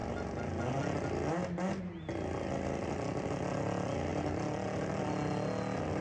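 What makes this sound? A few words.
race car engine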